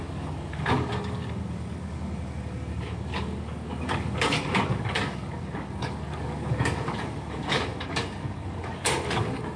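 Hydraulic excavators at work, their diesel engines running steadily under repeated sharp clanks and scrapes as the buckets dig into hard red gravel and clay.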